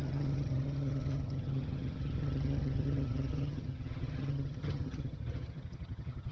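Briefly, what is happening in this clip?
Honda Rancher 420 ATV's single-cylinder engine putting along steadily in first gear.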